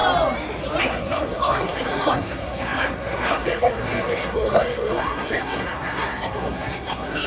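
Chatter of many children and adults talking at once, with no single voice standing out for long.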